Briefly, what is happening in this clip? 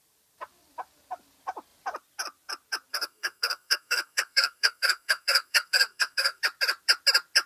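Chukar partridge calling.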